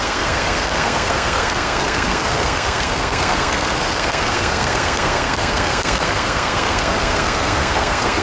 Pačkėnai, Lithuania, rain in the forest
sitting in the forest. drizzle.
Utenos rajono savivaldybė, Utenos apskritis, Lietuva, 18 February 2020